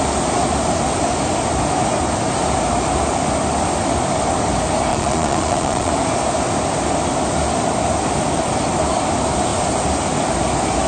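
Steady rush of pumped water sheeting up the surface of a FlowRider wave-simulator ride, unbroken and even in level.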